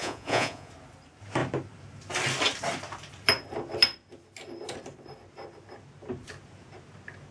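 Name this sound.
lathe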